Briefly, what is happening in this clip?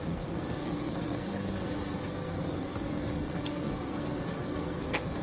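Lamb burgers sizzling in a frying pan, a steady hiss with a faint low hum under it and a couple of small clicks.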